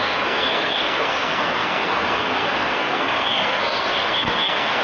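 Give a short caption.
Male blue-and-white flycatcher singing.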